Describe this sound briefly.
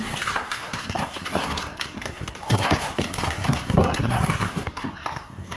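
Footsteps and handling noise from a hand-held phone carried while walking: an irregular run of clicks, knocks and rustling.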